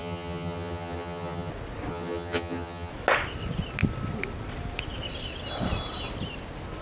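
Sharp hand claps during prayer at a shrine: one loud clap about three seconds in and a weaker one under a second later, with a few fainter clicks around them, in the manner of Shinto prayer claps.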